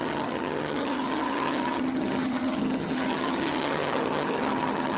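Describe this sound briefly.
Husqvarna TE510 enduro motorcycle's single-cylinder four-stroke engine running at a steady speed, picked up through an iPhone headset microphone.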